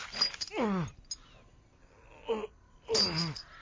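A man groaning, with long moans that fall in pitch about a second in and again near the end. There is a sharp knock at the very start.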